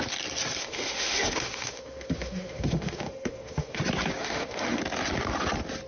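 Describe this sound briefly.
Cardboard Topps Chrome monster box being torn open and its foil card packs tipped out onto a stone countertop.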